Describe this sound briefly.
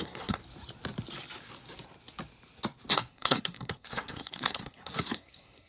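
Hard clear-plastic clamshell packaging being cut and pried open by hand.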